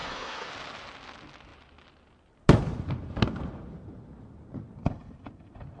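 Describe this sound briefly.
Aerial fireworks.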